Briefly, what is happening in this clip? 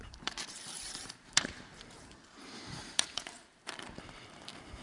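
A few faint clicks and scrapes as coloured hoops are laid down on a tennis court surface.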